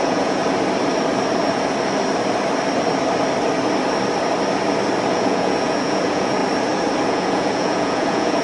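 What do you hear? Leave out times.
Home-movie film projector running: a steady, unbroken whir of motor, fan and film transport that does not change.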